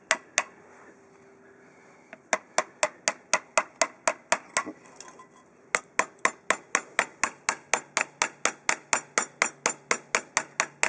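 Hammer tapping on a steel socket used as a driver, pressing a rubber slide-pin boot into its press-fit bore in a brake caliper bracket. The taps come as sharp metallic strikes: four quick ones at the start, then after a pause a run of about four a second, a short break, and a longer steady run of the same pace.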